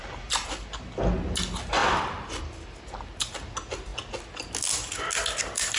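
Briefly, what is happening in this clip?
Close-up eating of pani puri: crisp, hollow puri shells crunching and wet chewing, as a stream of small crackles and clicks.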